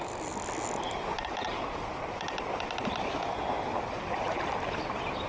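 Steady rush of a high, fast-flowing creek current. Two short runs of rapid clicks stand out about one and a half and two and a half seconds in.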